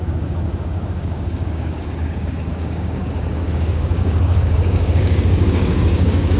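Heavy diesel farm machinery running steadily: a low engine hum under dense mechanical noise, growing louder from about halfway through.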